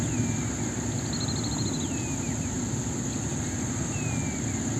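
Steady low rumble inside a ropeway gondola cabin travelling down the cable, with faint bird calls over it: a quick trill that slides downward about a second in, and a couple of single falling whistles.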